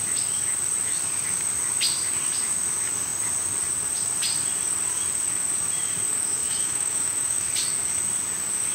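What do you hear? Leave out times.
Amazon rainforest ambience: a steady, high insect drone runs throughout, with brief bird chirps scattered through it.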